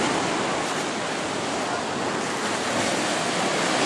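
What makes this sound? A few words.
ocean waves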